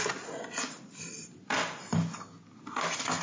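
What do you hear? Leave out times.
A tablet's plastic back cover and frame being handled and pried at with a plastic opening pick: irregular sharp clicks and knocks with scraping in between.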